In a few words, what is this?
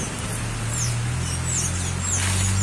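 engine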